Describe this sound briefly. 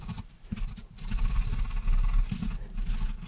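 Charcoal pencil scratching across toned drawing paper in quick, irregular hatching strokes, some stretches louder than others.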